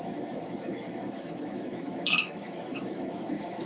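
Steady rushing roar of a small Atlas propane forge burner running, with one short, sharp higher-pitched sound about two seconds in.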